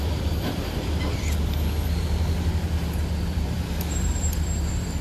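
Engines of loaded cargo trucks and a pickup running as they move off slowly, a steady low drone.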